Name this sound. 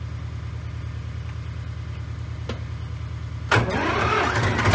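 tractor engine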